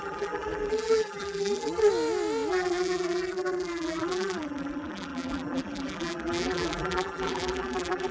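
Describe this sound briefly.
Small FPV quadcopter's brushless motors and propellers buzzing, heard from a camera on the aircraft; the pitch keeps rising and falling as the throttle changes.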